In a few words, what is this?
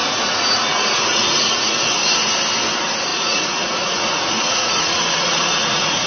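table saw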